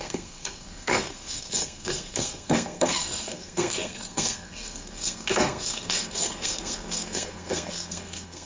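A metal spoon scraping and clinking against a metal pan in irregular strokes as a thick, dry fried ginger and spice mixture is stirred. The sound cuts out briefly near the end, followed by a low hum.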